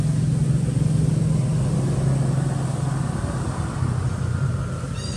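Low, steady motor-vehicle engine hum whose pitch sinks slightly about two seconds in, with a brief high-pitched squeak near the end.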